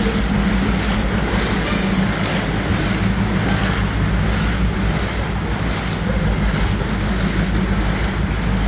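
Steady rushing noise of wind on the microphone over floodwater, with a low steady hum underneath.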